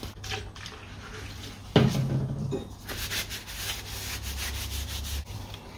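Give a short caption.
A paper towel wet with acetone is rubbed over a steel axe head to degrease it, a steady scuffing wipe. Around it are a few light knocks of bottles and the axe head being handled on a steel bench.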